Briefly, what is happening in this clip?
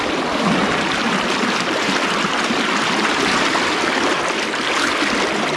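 Fast river current rushing steadily, white water churning over rocks close by.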